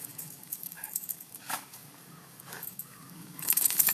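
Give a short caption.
Whippets playing tug-of-war over a rope toy, with low dog growling and scuffling.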